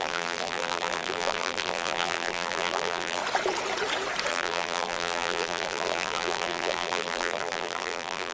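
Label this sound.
stream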